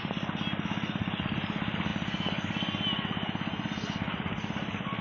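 Small engine running steadily with a rapid, even beat.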